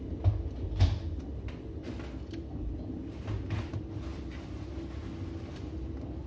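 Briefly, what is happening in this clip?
Light kitchen handling sounds.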